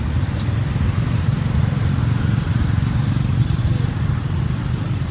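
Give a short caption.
Low, steady rumble of road traffic.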